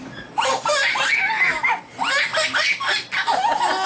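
A four-month-old baby laughing in two bursts, the first starting about half a second in, each a quick run of high-pitched laughs.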